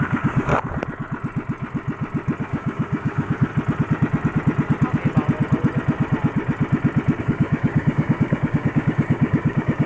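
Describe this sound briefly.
Small inboard engine of a motorized outrigger boat (bangka) running steadily underway, a rapid, even putt-putt pulse.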